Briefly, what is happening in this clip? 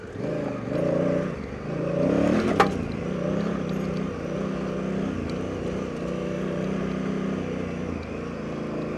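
Honda Africa Twin's parallel-twin engine and exhaust on a slow off-road trail ride, the revs rising and falling again and again with the throttle.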